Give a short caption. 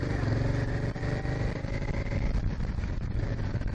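Motorcycle engine running under way, heavily buffeted by wind on the microphone.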